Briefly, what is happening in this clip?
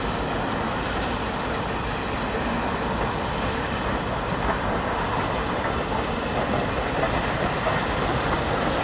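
Steam locomotive hauling a train of coaches past, growing steadily louder as it comes nearer, with a steady hiss and repeated clicks from the passing wheels.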